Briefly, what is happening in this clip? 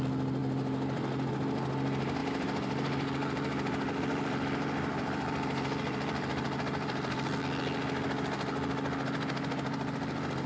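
Multirotor drone's propellers and motors humming steadily.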